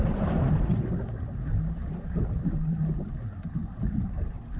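Wind buffeting the microphone on an open fishing boat at sea: an uneven low rumble, strongest in the first second, with a faint hum that comes and goes in the middle.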